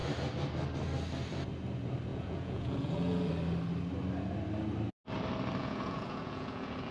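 Ferrari 488 GTB's twin-turbo V8 running at low speed as the car pulls out and rolls away. The sound cuts off abruptly about five seconds in, then a steady engine sound carries on.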